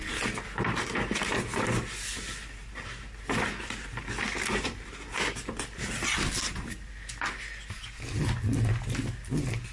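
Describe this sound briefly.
A cardboard box with a sheet of paper being glued to its front is handled and moved about: irregular rustles, scrapes and light knocks of paper and card.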